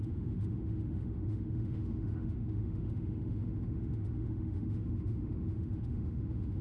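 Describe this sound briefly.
Jet airliner cabin noise from a Boeing 737: a loud, steady engine and airflow drone with a low hum that does not change.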